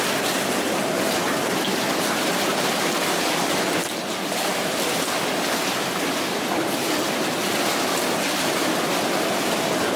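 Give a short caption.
A steady, even rushing hiss of outdoor ambience with a few faint ticks.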